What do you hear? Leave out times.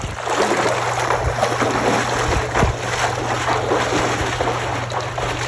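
Pool water splashing and churning steadily as a person swims freestyle-style strokes through it.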